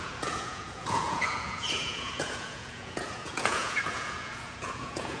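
Irregular sharp thuds and bangs echoing in a large hall, about a dozen of them, with short high squeaks between them.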